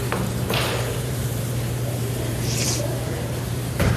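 Spatula scraping and tapping in a stainless steel bowl as batter is folded: a click and a couple of brief scrapes over a steady low hum.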